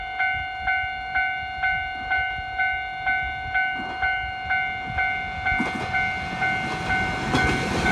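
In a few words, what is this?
crossing bell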